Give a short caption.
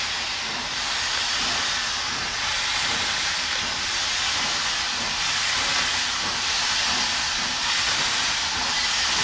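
Pakistan Railways HG/S class steam locomotive starting off, with a steady loud hiss of steam escaping low at the cylinders.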